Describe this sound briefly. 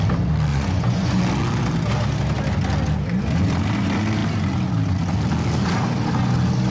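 Several compact demolition derby cars' engines running and revving at once, their pitches rising and falling over one another.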